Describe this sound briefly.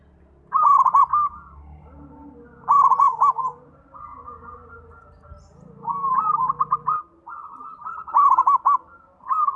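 Zebra doves (perkutut) cooing.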